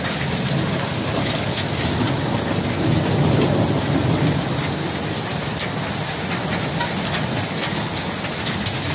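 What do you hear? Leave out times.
Heavy thunderstorm rain falling steadily.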